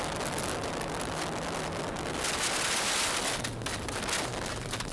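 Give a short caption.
A Volvo rally car's engine pulling hard, heard from inside the cabin under loud gravel and wind noise.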